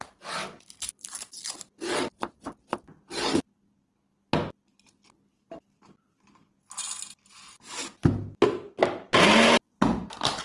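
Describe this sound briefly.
A series of close-up kitchen preparation sounds, each a short stroke, scrape or knock with brief gaps between.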